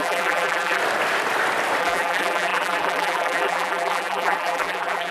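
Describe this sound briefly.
A large audience applauding.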